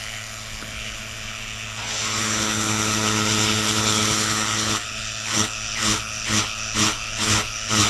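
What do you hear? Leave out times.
Cartridge tattoo machine buzzing as its needle tools veg-tan leather.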